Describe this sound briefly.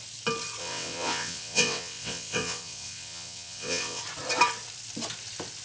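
Wooden spoon stirring diced vegetables in tomato sauce in a nonstick pan, with repeated short scrapes and knocks over the steady sizzle of the simmering stew.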